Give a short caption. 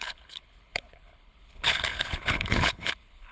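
Dry conifer branches and twigs snapping and rustling as people force their way through dense forest undergrowth.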